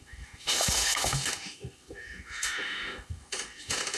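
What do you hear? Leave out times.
Clicks and light knocks from handling the generator as oil is topped up.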